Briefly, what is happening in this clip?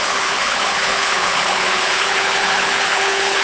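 Epcot Center fountain's water cascading down its stepped tiers and splashing, a steady rush, with a few faint held tones underneath.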